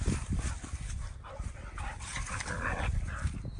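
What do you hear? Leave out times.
Two dogs play-fighting, making short, irregular grunting and growling-type noises as they wrestle and mouth each other. A steady low rumble runs underneath.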